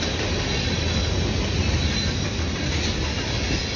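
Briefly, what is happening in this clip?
Freight train cars rolling steadily past: a continuous rumble of steel wheels on rail, with the hoppers and boxcars clattering by.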